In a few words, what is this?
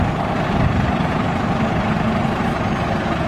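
fire truck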